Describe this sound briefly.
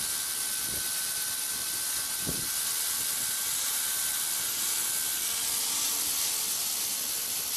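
Angle grinder fitted with a sanding disc, running and sanding a wooden walking stick: a steady hiss of abrasive on wood over the grinder motor's thin whine.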